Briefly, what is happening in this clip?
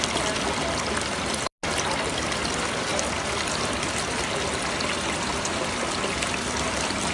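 Water pouring steadily from the spout of a small faux-rock decorative fountain and splashing into its basin.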